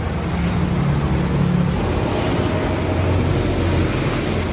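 Street traffic noise: vehicle engines running and passing close by over a steady rushing roar, with a low engine hum rising and fading about halfway through.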